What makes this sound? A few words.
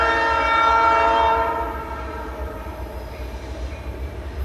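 train horn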